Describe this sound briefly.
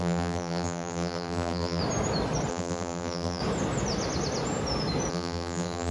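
Steady rush of water from a mountain stream, with small birds chirping high above it in several spells.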